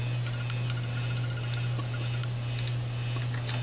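Steady low hum with a few faint, sharp clicks of a computer mouse as a desktop window is closed.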